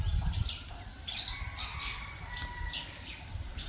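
Small birds chirping: short, high calls, several a second, over a low rumble.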